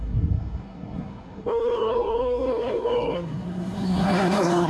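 A vehicle on the road gives one steady horn blast of nearly two seconds. Then a vehicle rushes past: its noise swells and drops in pitch as it goes by.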